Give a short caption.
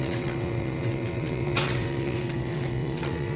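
Steady electrical hum made of many even tones.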